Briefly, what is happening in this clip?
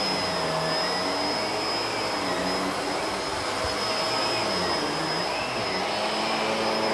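Bissell PowerLifter Swivel Pet upright vacuum running continuously on a mattress.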